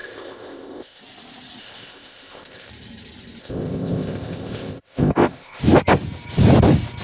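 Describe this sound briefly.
Body filler on a steel motorcycle fender being sanded.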